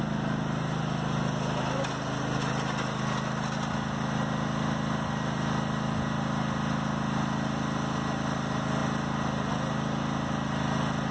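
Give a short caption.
Husqvarna riding lawn mower engine running steadily, an even hum with no changes in speed.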